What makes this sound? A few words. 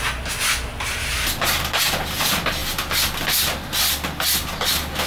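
glue spreader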